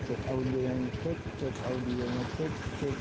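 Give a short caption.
Motorcycle engine idling with a steady low pulse.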